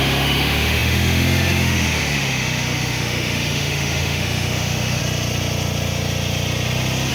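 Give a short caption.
Suzuki Ozark ATV's single-cylinder engine, stuck in a deep mud hole in two-wheel drive.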